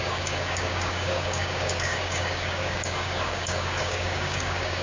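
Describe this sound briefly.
Computer mouse buttons clicking, about two dozen sharp clicks scattered throughout, several in quick pairs like double-clicks, over a faint steady low hum.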